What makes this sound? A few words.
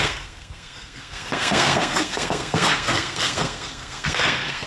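baseball glove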